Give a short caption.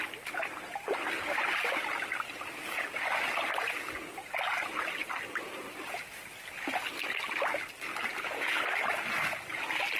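Footsteps wading through a shallow stream: irregular splashes and swishes of water, with brushing through tall grass.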